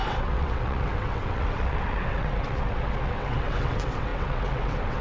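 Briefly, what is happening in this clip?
A DAF truck's diesel engine idling steadily, a constant low rumble.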